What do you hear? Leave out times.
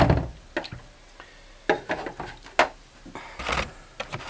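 Darkroom developing tray being handled to agitate a print test strip in lith developer: irregular knocks and clunks.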